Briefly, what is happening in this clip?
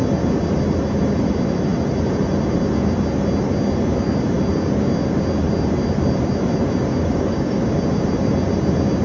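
Steady cabin noise inside an Embraer ERJ-145 regional jet with its rear-mounted Rolls-Royce AE 3007 turbofans running: an even, dense drone with a low hum and a faint high whine.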